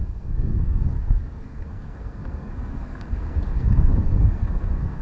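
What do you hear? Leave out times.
Wind buffeting the microphone of a camera on a kayak, an uneven low rumble that rises and falls in gusts, with a few faint ticks.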